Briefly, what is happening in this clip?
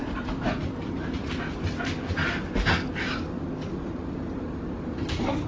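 Two pet dogs, a beagle mix and a yellow Labrador, begging for food.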